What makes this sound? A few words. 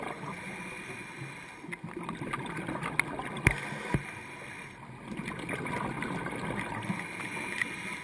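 scuba bubbles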